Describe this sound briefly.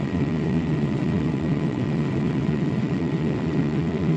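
John Deere combine running steadily while harvesting soybeans, heard inside the cab: a dense, even drone of engine and threshing machinery with a faint steady whine on top.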